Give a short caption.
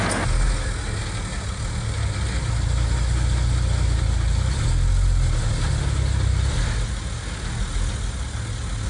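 Heavy diesel engines of earthmoving machinery (dump trucks and a bulldozer) running steadily.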